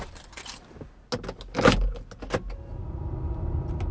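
Light metallic jingling and clinks for the first two and a half seconds, then a low steady hum.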